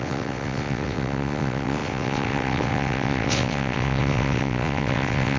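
Road traffic: a steady rumble of vehicles, with an engine's low hum swelling from about three and a half seconds in and a single sharp click near the middle.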